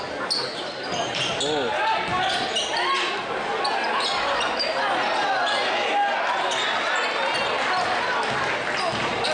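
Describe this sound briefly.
Basketball dribbled on a hardwood gym floor, with many bounces, under the steady chatter of spectators, all echoing in a large gymnasium.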